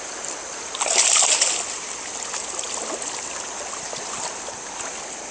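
A single short splash about a second in as a hooked rainbow trout is brought in at the surface, over the steady trickle of a stream.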